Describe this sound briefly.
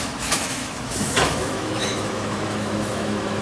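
Plastic-film wrapping machine running with a steady hum.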